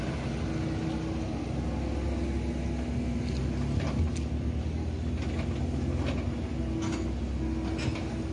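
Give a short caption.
Sumitomo SH75 mini excavator's diesel engine running steadily while the machine works.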